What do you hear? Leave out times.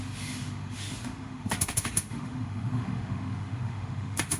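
Steady low machinery hum, with soft rustling of fabric and foam as upholstered cushions are handled, and a few scattered sharp clicks.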